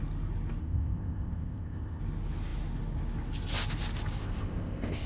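Steady low rumble of an idling car engine, with two short hissing rustles about three and a half and four and a half seconds in.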